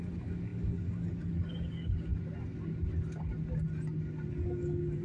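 Jet airliner's cabin on the landing roll: a steady low rumble from the wheels on the runway and the engines, with spoilers deployed as the plane slows after touchdown. A steady low hum runs under the rumble, joined by a higher hum near the end.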